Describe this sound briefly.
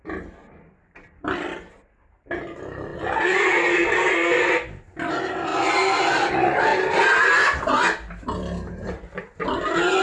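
Pigs calling loudly during mating, a boar mounted on a sow.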